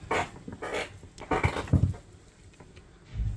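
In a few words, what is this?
toothbrush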